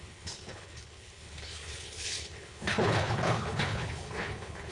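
Clinks, knocks and rattling of metal tools and parts being handled on a workbench, with a louder clatter about three seconds in.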